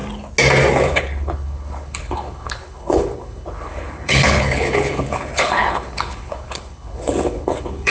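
Close-up eating sounds: three loud slurps of spicy noodles and broth from a metal spoon, about a second in, about four seconds in and near the end, with chewing and light clinks of the spoon and fork on a steel plate between them.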